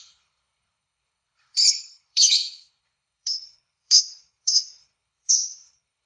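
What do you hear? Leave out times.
Lovebird calling in shrill, high chirping bursts with short pauses between, breaking into longer rapid chattering runs (ngekek) several times. These are challenge calls to a rival lovebird.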